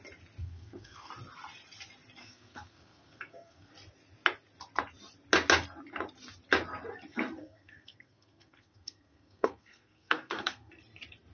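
A wooden spatula scrapes and knocks against a metal cooking pot while turning thick, marinade-coated chicken pieces in oil. The knocks are irregular and come most often around the middle and again near the end.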